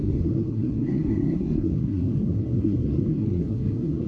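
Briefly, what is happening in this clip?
Cabin noise inside a Boeing 737-800 climbing just after takeoff: the CFM56 engines at climb thrust and the airflow over the fuselage make a loud, steady low rumble.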